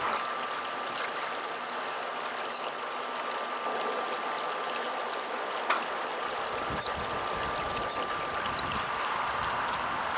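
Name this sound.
animal call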